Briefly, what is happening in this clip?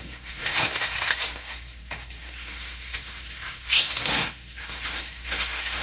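Plastic bubble-wrap sleeve rustling and crinkling as it is handled and slid off a long fluorescent tube.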